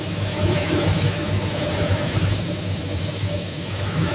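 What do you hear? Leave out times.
Compressed-air spray gun hissing steadily as it sprays clear coat onto a car door, over a steady hum.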